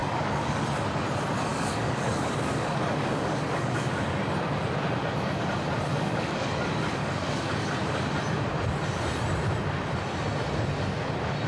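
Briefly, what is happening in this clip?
Freight cars of a long mixed freight train rolling past.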